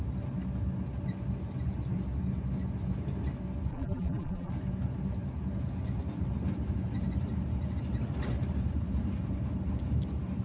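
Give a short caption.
Truck engine droning steadily, heard inside the cab while cruising on the highway, with a few short clicks from the cab scattered through.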